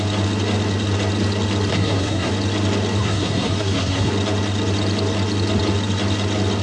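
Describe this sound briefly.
Boxford lathe running under power, a steady low motor hum with machine noise, while a triangular carbide insert tool takes its first cut on a spinning aluminium slug.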